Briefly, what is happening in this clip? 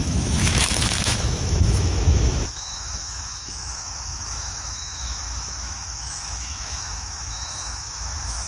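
A raw Japanese knotweed shoot is handled and snapped among dry leaves.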